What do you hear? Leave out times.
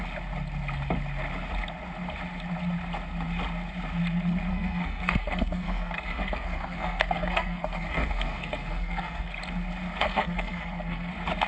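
Water rushing and splashing along a Chrysler Musketeer catamaran's hull as it sails fast through waves, with wind buffeting the microphone. A low hum swells and fades throughout.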